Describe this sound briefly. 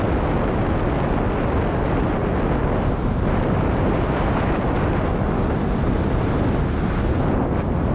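Steady, heavy wind noise on the microphone of a skydiver's wrist-mounted camera, from the air rushing past it during the jump.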